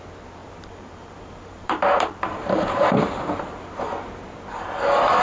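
Handling noise from a small plastic MIDI keyboard controller and its USB cable being picked up off a table: a few clicks and knocks starting about one and a half seconds in, the loudest knock about a second later, then rubbing and scraping near the end.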